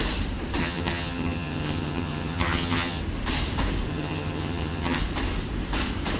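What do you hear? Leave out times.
A freight train of open gondola wagons rolling past. Its wheels clatter over the rail joints in repeated clusters of sharp clicks over a steady low rumble.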